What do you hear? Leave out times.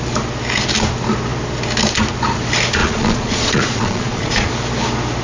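Hand carving tool cutting into a wooden panel.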